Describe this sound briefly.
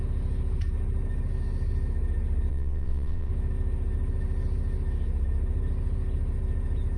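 Steady low rumble of a car idling, heard from inside the cabin, with faint steady hums above it.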